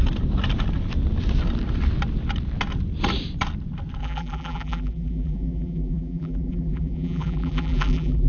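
Wind buffeting the microphone, a steady low rumble, with scattered sharp clicks and crunches over it, most of them in the first half and again past the middle.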